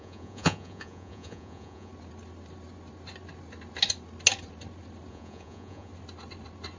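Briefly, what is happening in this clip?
Small ratchet wrench clicking and steel tools clinking against the metal of an air compressor's open crankcase as bolts inside it are undone, with a few sharper knocks of metal on metal. A steady low hum runs underneath.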